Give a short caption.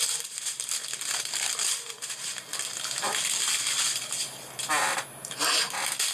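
Small plastic bags of diamond painting drills crinkling and rustling as they are handled and shifted on the mat, in irregular crackly bursts.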